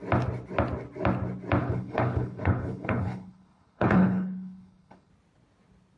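Wooden rolling pin rolling dough out on a wooden board, a rubbing knock at each stroke, about two strokes a second. The strokes stop about three and a half seconds in, followed by one louder knock.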